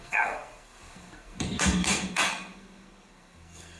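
Handling noise from a semi-hollow electric guitar: a few sharp knocks and taps around the middle, after which a low note is left ringing faintly.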